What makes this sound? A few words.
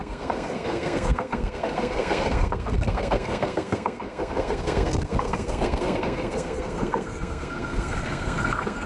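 train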